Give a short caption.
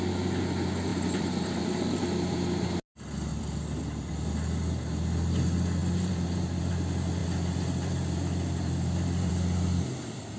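Diesel engines of a crawler bulldozer and dump trucks working in mud.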